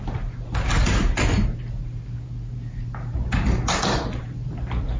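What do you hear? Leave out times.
A few faint knocks and scuffs in three short clusters: a person coming in at the front door and walking across a hardwood floor.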